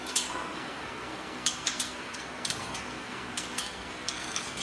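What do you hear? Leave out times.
Scattered sharp metal clicks and taps of a hand tool on the elevator's steel side frame while bolts are being worked, over a steady workshop machine noise.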